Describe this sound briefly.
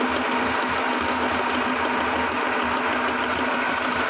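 Belt-driven electric meat grinder running steadily, a constant machine hum as its auger pushes cream wafer cookies out through the cutting plate as crumbs.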